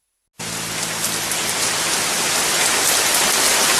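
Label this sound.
rain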